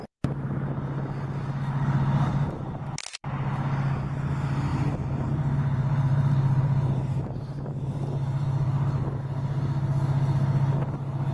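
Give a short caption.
Diesel locomotive engine running steadily, a strong low drone, as it hauls a string of tank cars through a rail yard.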